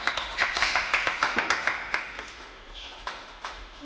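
A small group of spectators clapping for about two seconds, applause for the point that wins the game at table tennis, with a few sharp clicks at the start.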